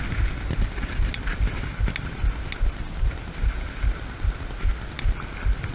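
Sailboat under way at sea: wind buffeting the microphone in irregular low thumps over a steady wash of water along the hull, with a few sharp clicks.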